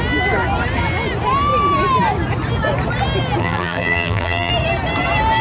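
Several high-pitched young voices shouting and calling across a softball field, overlapping and unclear, over a steady low hum.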